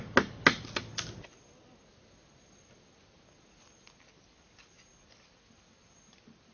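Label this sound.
knife chopping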